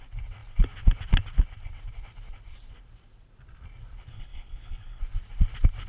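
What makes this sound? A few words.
camera mount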